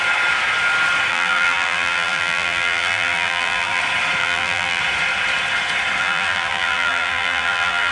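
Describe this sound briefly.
H0-scale model freight trains running on the layout: the steady whir and rattle of the locomotives' electric motors and gear drives and of the wheels on the track, with a thin steady whine over it.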